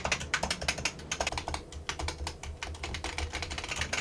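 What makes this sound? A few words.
computer keyboard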